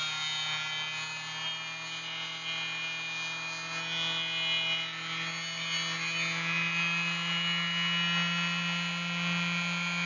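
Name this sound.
disc sander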